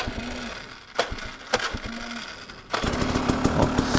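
KTM EXC 300 two-stroke enduro engine being electric-started: two brief starter hums, then about three seconds in the engine fires and settles into a steady, quickly pulsing idle. The starter's Bendix drive has been unreliable but catches this time.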